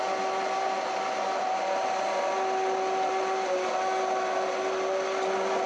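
Large commercial immersion (stick) blender running at a steady pitch while pureeing thick roasted pumpkin soup in a steel pot.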